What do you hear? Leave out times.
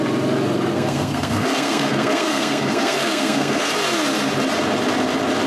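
LS V8 engine in a Nissan 240SX (S13) drift car running as the car is driven slowly.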